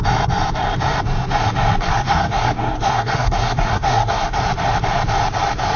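P-SB7 spirit box radio sweeping across the radio band, giving a rapid, steady chatter of static bursts cut off about seven times a second, over the low rumble of the moving car.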